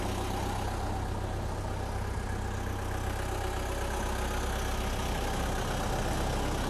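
Steady low drone of an engine idling close by on the airport ramp, unchanging throughout.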